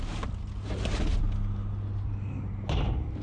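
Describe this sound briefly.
Rustling, crinkling and clicking of things being handled while a discarded handbag is rummaged through.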